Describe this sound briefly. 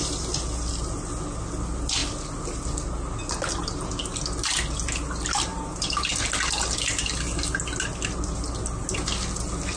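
Water dripping and splashing back into a glass bowl as blanched oyster mushrooms are squeezed out by hand. Irregular drips and small splashes sound over a low steady hum.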